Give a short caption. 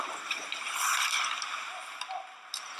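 Ice hockey play on the rink: skates scraping the ice.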